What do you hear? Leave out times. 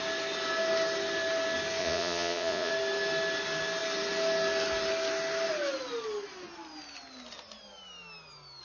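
Shark upright vacuum cleaner running steadily with a constant motor whine while it is pushed over an area rug.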